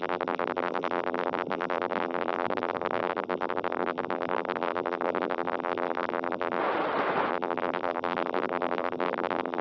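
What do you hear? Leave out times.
Steady rush of wind and tyre noise from a road bicycle descending at speed, heard through a camera mounted on the bike, with a faint steady hum underneath.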